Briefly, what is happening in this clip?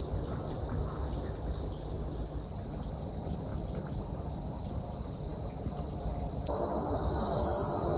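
Crickets trilling at night: one steady, high-pitched trill.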